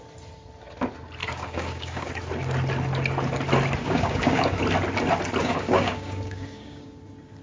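A bucket of tallow, frying oil and ethanol sloshing and swirling as it is stirred with a long plastic stick, with many light ticks. The stirring starts about half a second in, is loudest in the middle and dies away near the end.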